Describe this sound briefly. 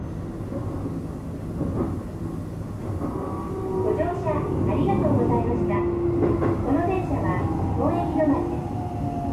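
Interior running sound of a Keikyu 1000-series electric train: steady motor whine over wheel and track rumble.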